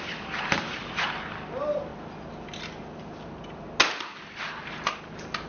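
Shotgun fired at clay targets: one loud, sharp report about two-thirds of the way through, with several fainter sharp cracks spread before and after it.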